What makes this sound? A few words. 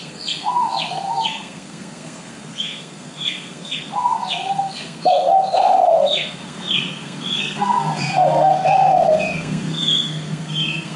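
dove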